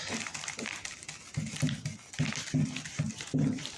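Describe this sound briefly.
Cloth wiping marker writing off a plastic-covered whiteboard: rubbing and crinkling of the plastic sheet in irregular strokes.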